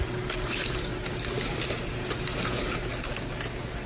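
Plastic food packaging crinkling and clicking as frozen packages are handled in a chest freezer, a few short crackles scattered over a steady low hum.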